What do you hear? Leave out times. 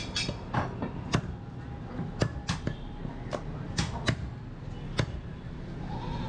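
Large butcher's knife chopping goat meat on a wooden chopping block.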